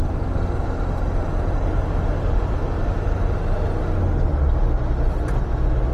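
A 1987 VW camper with a turbocharged engine driving at road speed, heard from inside the cab as a steady low rumble of engine and road noise.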